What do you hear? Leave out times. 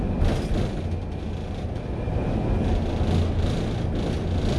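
Articulated bus on the O-Bahn guided busway heard from inside the front of the cabin: a steady low rumble of engine and wheels as it runs off the concrete guide track onto ordinary road.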